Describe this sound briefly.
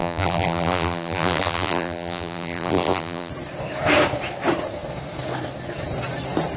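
Rope being pulled and knotted around bamboo poles: soft rustles and scattered light knocks of the rope and hands against the bamboo. A steady high insect trill runs underneath.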